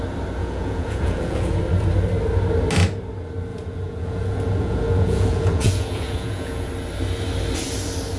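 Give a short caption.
The M7 railcar's stainless-steel-bowl toilet flushing.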